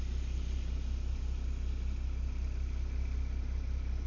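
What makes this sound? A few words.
diesel engine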